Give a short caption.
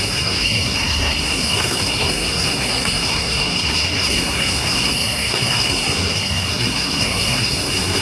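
Crickets trilling steadily in a chorus at two high pitches.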